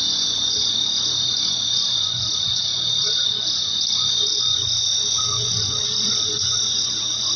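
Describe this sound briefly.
Crickets chirping in a steady, high-pitched chorus.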